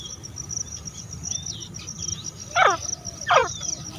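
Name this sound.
grey francolin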